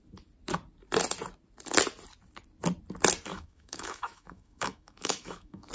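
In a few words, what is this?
slime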